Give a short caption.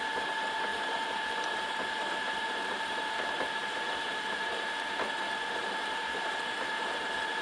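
Small metal lathe running steadily while the tool takes a light cut on the tapered head of a slender valve pin.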